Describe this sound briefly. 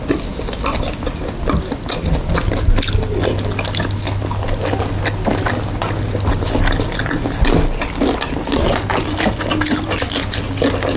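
Close-up eating sounds of two people eating noodles and dumplings with chopsticks: chewing, biting and wet mouth clicks and smacks, scattered unevenly. A faint low hum comes and goes underneath.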